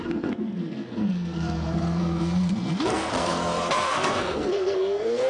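Lamborghini Aventador V12 being revved. The engine note falls and settles on a steady low note, shoots up sharply about two and a half seconds in and holds high, then dips and climbs again near the end.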